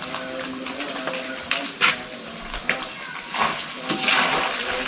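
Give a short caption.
Crickets chirping in a steady, fast-pulsing high trill, with occasional faint clicks.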